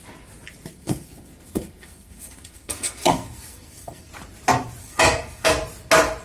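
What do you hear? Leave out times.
Scattered light knocks and clicks.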